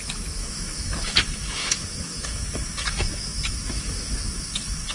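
Steady high-pitched insect chorus, with scattered light clicks and ticks about one or two a second, a little louder about one and a half seconds in.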